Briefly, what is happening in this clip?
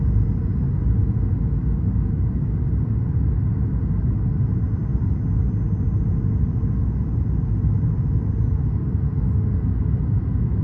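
Steady cabin roar inside a Boeing 737-800, from its CFM56 jet engines and the airflow over the fuselage, with a few faint thin whines above it.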